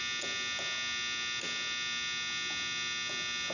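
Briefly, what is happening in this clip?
A steady electrical hum.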